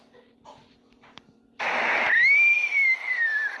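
A faint low hum, then about two seconds in a sudden loud rush of noise carrying a high whistling tone that rises briefly and then slides slowly down for about two seconds before cutting off.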